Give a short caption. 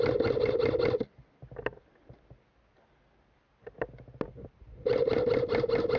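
G&G airsoft electric rifle firing two full-auto bursts.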